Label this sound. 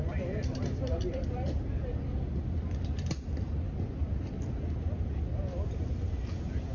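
siren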